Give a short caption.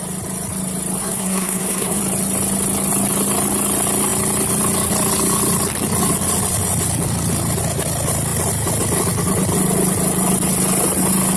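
1954 Matchless G3LS single-cylinder four-stroke engine running steadily as the motorcycle rides along.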